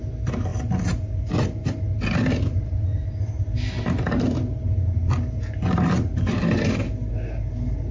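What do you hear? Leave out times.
A plastic ice cube tray is worked loose from packed freezer frost.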